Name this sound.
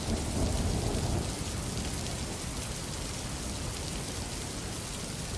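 rain and thunder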